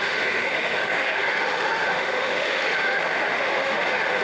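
US Coast Guard HH-65 Dolphin helicopter flying low over the water: a loud, steady rush of rotor and turbine noise that swells slightly about a second in.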